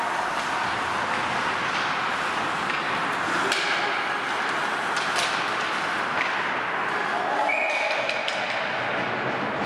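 Ice hockey play on a rink: a steady hiss of skates on the ice, with a few sharp clacks of sticks and puck around the middle and players' voices calling out.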